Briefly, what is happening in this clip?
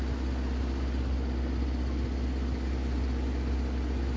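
Steady low rumble of street traffic and engines with a constant hum, unchanging throughout.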